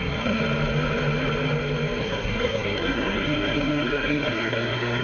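Kawasaki ZX-10R inline-four motorcycle engine in an open MK Indy kit car, heard from the cockpit under hard acceleration. Its pitch wavers briefly about one and a half seconds in, then climbs steadily as the revs rise.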